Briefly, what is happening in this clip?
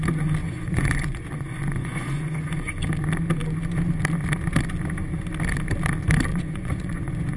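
Toyota Hilux engine running under load, heard from inside the cabin, its drone rising and falling with the throttle as it drives a rough four-wheel-drive track. Frequent knocks and rattles from the body and cabin over the bumps.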